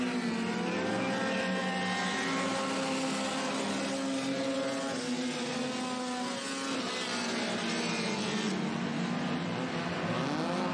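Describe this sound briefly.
Several four-cylinder Super 4 dirt-track race cars running at racing speed. Their overlapping engine notes rise and fall as the cars accelerate down the straights and lift off into the turns, with cars sweeping past now and then.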